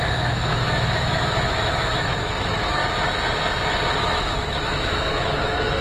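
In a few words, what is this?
winch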